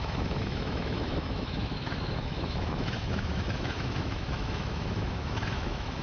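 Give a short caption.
Kart engine noise.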